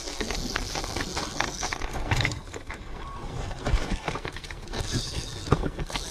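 Water sloshing around a wading angler, mixed with rustling and frequent knocks of hands and clothing against a body-worn camera while he fights a hooked coho salmon on a bent rod.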